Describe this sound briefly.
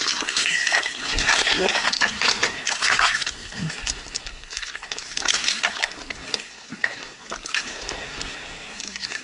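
Water splashing and sloshing with many small splashes, as a hooked rainbow trout thrashes in shallow water and is brought into a landing net.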